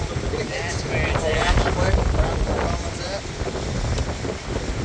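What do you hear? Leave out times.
Wind buffeting the microphone: a loud, uneven low rumble, with indistinct voices in the background.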